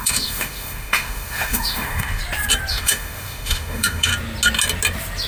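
Irregular small metal clicks and clinks as bolts are threaded by hand into the puller holes of a rear brake drum. Faint bird chirps sound behind.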